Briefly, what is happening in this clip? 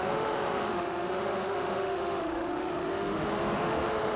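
The brushless motors of an FPV freestyle quadcopter whine as heard from the onboard camera, the pitch rising and falling with the throttle.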